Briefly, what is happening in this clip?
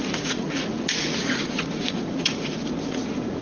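Fabric seat pad of a Graco FitFold stroller being rubbed and wrapped over the frame tube by hand.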